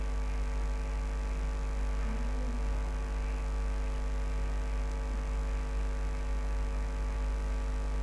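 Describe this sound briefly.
Steady electrical mains hum and buzz at a low level, unchanging throughout.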